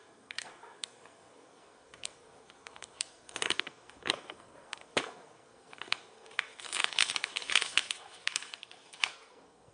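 The seal of an iPhone 12 Pro Max box being torn off and the packaging handled: crinkling and tearing, denser about three and a half seconds in and again from about six and a half to eight and a half seconds in, with scattered sharp ticks between.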